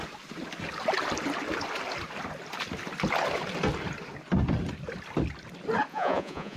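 Canoe paddle strokes splashing in shallow water as the canoe comes in to a rocky landing, with a few sharp knocks, the loudest about four and a half seconds in.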